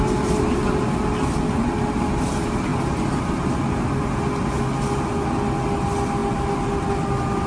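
Airbus airliner cabin noise in flight: a steady rush of jet engines and airflow heard through the cabin, with a steady single-pitch hum running through it.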